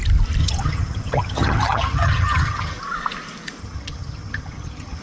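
Kayak paddle strokes: the blade dipping and pulling through the river water with dripping and trickling, busiest in the first half and then dying down to a few drips.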